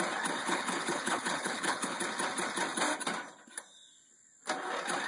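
Riding mower's electric starter cranking the engine in two attempts, the second starting near the end; the engine turns over rhythmically but never fires. The kill switch is off, grounding the magneto, so the spark plug gets no spark.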